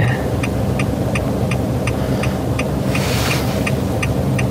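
Car turn-signal indicator ticking steadily inside the cabin, about three clicks a second, with a brief soft hiss a little after three seconds in.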